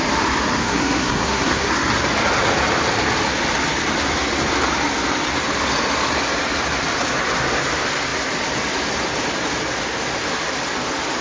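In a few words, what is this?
model steam train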